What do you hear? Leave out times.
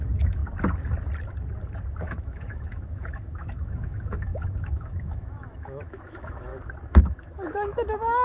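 Kayak paddles dipping and splashing, with scattered clicks and knocks against the hull over an uneven low rumble.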